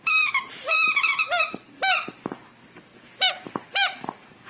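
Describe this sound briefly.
Squeaker in a Lamb Chop plush dog toy squeaking as a dog bites down on it: a quick run of short, high squeaks.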